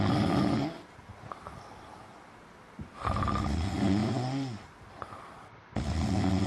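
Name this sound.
snoring person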